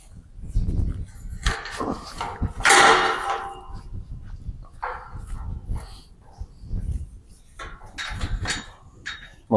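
Clanks from a steel tube farm gate being worked on, the loudest a ringing metal clang about two and a half seconds in, over wind rumbling on the microphone.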